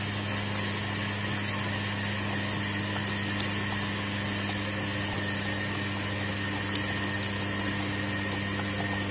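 A wok of thick lomi noodle soup simmering, with a few soft pops, over a steady hum and faint hiss.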